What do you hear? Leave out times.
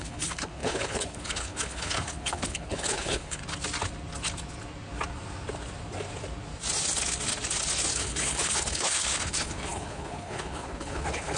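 Handling of a cardboard Capri Sun box and its foil juice pouches: scraping, crinkling and sharp taps at irregular moments. A steady low rumble of construction outside runs underneath.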